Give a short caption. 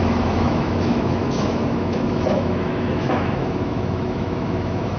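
Richpeace CNC automatic pattern sewing machine running as it stitches a collar held in a clear template, in a steady mechanical din with a few sharp clicks.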